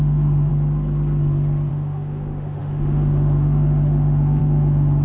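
BMW 840i's 3.0-litre turbocharged straight-six idling steadily through a straight-piped exhaust, with a deep, unchanging drone. It dips slightly in loudness for a couple of seconds about half a second in.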